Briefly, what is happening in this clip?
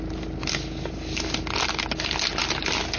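Foil-lined potato chip bag crinkling and crackling as it is handled and opened, and a hand rummages among the kettle-cooked chips inside.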